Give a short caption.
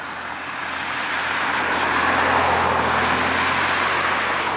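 A passing road vehicle, most likely a car.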